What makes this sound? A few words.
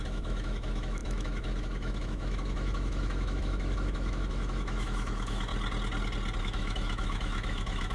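truck engine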